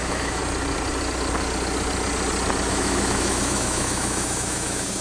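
Caterpillar backhoe loader's diesel engine idling steadily.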